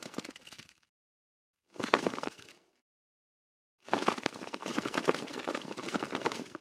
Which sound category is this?
Sound effects > Animals